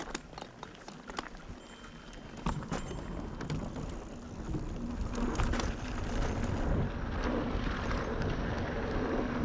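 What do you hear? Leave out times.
Mountain coaster sled running down its rail: a steady rumble of wheels on the track mixed with wind on the microphone.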